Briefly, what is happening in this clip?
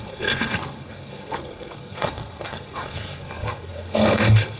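Kitchen knife cutting a purple eggplant and knocking on a bamboo cutting board.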